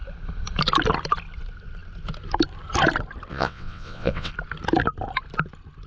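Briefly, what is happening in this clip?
Shallow surf washing over and around a GoPro at the water's edge: water sloshing and gurgling in irregular splashes.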